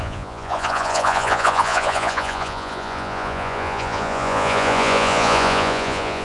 La Tranche-sur-Mer, France - The sea
Recording of the sea at La-Tranche-Sur-Mer beach, walking during 2,5 kilometers going east. As the beach is a curve, there's variation. It's low tide, the sea is very quiet. Some children are playing in the water. Also, there's very very much wind, as often at the sea. Recording is altered but I think it's important as the sea feeling is also the iodized wind.